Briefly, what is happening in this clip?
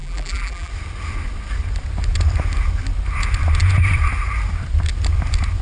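Skis hissing through deep powder snow in swelling passes over a steady low wind rumble, heard on a GoPro's microphone.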